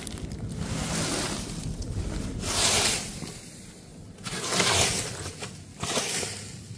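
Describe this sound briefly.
A garden rake dragging dry leaves and sticks out from under a concrete culvert cover.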